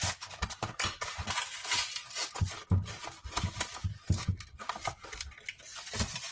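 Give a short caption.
A cardboard chicken pot pie box being torn open and its packaging handled: irregular tearing and rustling of cardboard and wrapping.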